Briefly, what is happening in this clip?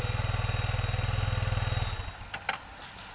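Yamaha TMax scooter's parallel-twin engine running as it pulls up close, growing louder.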